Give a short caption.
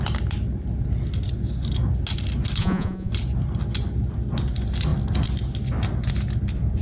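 Irregular small clicks and taps of a toy ambulance's plastic and metal parts being handled by hand, its base plate and body pieces knocking and snapping together.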